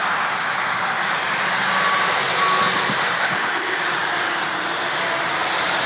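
Steady outdoor background noise, an even hiss with no clear pitch, with two short high beeps a little over one and a half seconds in.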